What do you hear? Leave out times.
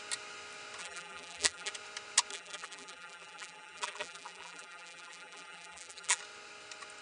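Hand tools at work fitting an iron strap hinge to a wooden lid: scattered, irregular clicks, taps and light knocks of a screwdriver, awl and hand brace on the hinge and wood. A steady hum runs underneath.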